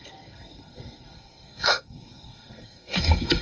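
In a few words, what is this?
keyboard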